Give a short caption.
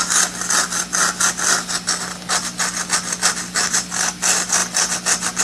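Fingernails tapping rapidly on a coconut.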